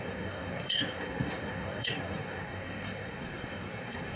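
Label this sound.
cutlery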